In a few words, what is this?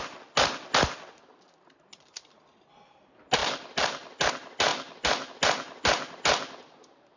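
handgun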